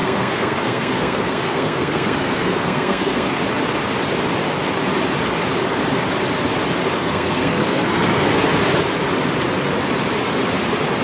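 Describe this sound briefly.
A rocky stream rushing over boulders and small cascades.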